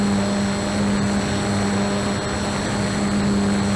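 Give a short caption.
Electric motor and propeller of a Parkzone S.E.5a RC biplane heard from a camera on board.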